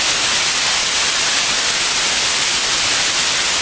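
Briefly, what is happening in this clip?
Steady, even hiss of static, brightest in the high end, with no other sound over it.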